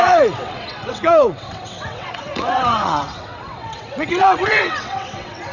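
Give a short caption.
Basketball play on a hardwood court: sneakers squeak in short rising-and-falling chirps that come in clusters, a ball bounces, and voices call out in the gym.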